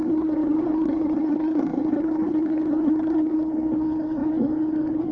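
Jet boat engine running at speed at one constant pitch, with a rush of wind and water spray over it.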